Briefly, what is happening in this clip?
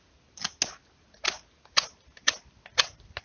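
Knife whittling a wooden stake.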